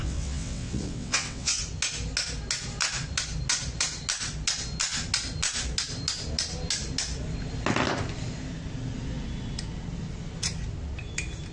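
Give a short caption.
Sharp metal-on-metal hammer taps on a motorcycle disc brake caliper, striking through a hole in it to drive out the brake-pad lock pin.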